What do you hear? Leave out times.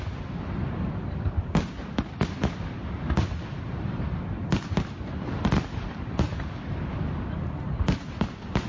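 Aerial firework shells bursting in a dense display: dozens of sharp bangs, some in quick clusters, over a steady low rumble.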